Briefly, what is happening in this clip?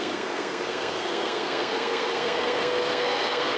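Boeing 777F's GE90-110B turbofan engines spooling up for takeoff: a steady jet rumble that grows louder throughout, with a whine that slowly rises in pitch.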